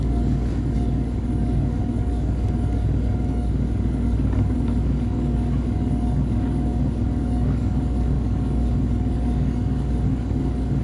Sound effects > Other mechanisms, engines, machines
MOTRSrvo-Samsung Galaxy Smartphone, CU Servo Motor, Desk, Raise Nicholas Judy TDC
A desk servo motor raising.
desk, motor, Phone-recording, raise, servo